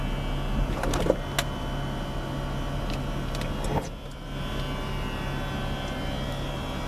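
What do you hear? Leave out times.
Mercedes-Benz SLK320's electro-hydraulic retractable hardtop folding down into the trunk: a steady hum from the roof's hydraulic pump, with clicks and clunks as the lid and roof sections move and latch.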